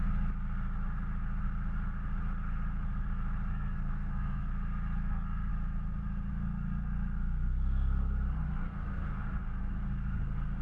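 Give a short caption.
2014 VW GTI Mk6's turbocharged 2.0-litre four-cylinder heard at the tailpipe through a Borla exhaust. It idles steadily.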